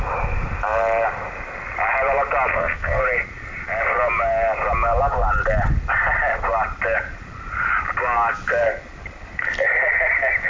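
A man's voice from a distant amateur station, received on the 17 m band and heard through a Yaesu FT-817ND transceiver's speaker. It sounds thin and narrow, like shortwave radio speech, over a steady hiss.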